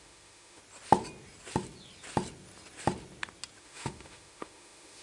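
Chinese cleaver slicing thick pieces off a large black bolete mushroom and striking a wooden chopping block: about five sharp chops, roughly every two-thirds of a second, with a few lighter taps between.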